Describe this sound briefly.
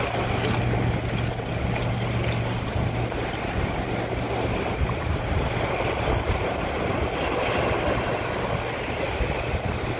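Choppy open bay water washing and splashing, with wind buffeting the microphone.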